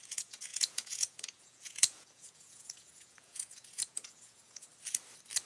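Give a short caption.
Carving knife slicing shavings off a wooden bird blank by hand.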